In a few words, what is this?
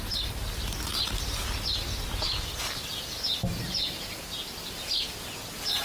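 water, knife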